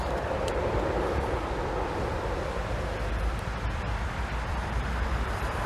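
Steady outdoor background noise with a continuous low rumble and no distinct events.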